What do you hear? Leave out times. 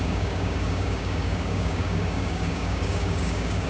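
Coated chicken pieces shallow-frying in hot oil, sizzling steadily, over the steady drone of a kitchen chimney (range hood) exhaust fan.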